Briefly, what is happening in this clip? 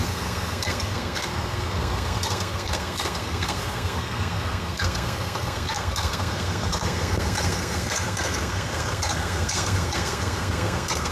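CNC marking machine fitted with a marker pen, plotting: a steady motor hum under a stream of sharp, irregular clicks from the moving pen head.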